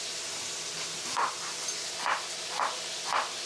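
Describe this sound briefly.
Cleaver-style knife slicing through a raw beetroot and knocking on a wooden chopping board.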